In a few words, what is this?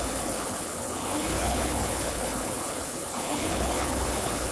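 rowing machine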